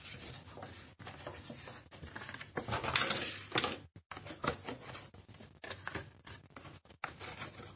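Cardstock rustling and scraping as a small paper box is folded by hand and its flaps tucked in, in irregular short strokes, loudest about three seconds in.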